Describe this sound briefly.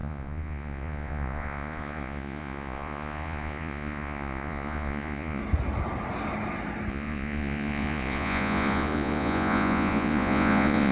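Jet airliners passing low overhead on final approach, one after another.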